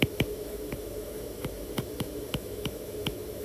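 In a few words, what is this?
stylus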